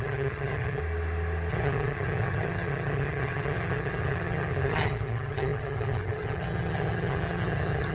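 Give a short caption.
Bobcat skid-steer loader's engine running steadily, with a steady whine above the engine note and a few sharp knocks scattered through as its bucket tears brick veneer off a wall.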